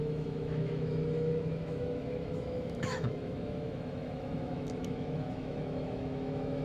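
Kawasaki Nippon Sharyo C751B train running between stations, heard inside the car: its traction motors give the steady robotic hum under the rumble of the wheels, with tones that drift slightly upward. A brief rising squeal sounds a little over two and a half seconds in.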